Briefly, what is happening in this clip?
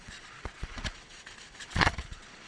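Mountain bike clattering over a rocky trail on a fast descent: irregular knocks, thumps and rattles, with bursts of low rumble.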